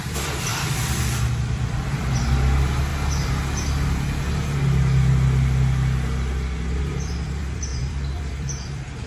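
An engine running with a steady low hum that comes in suddenly, swells through the middle and eases off, with short high chirps every second or so.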